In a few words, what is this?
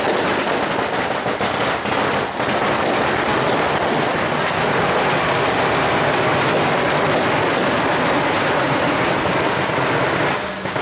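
firecrackers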